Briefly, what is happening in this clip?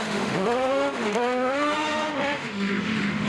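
Autocross cars' engines running hard on a dirt track.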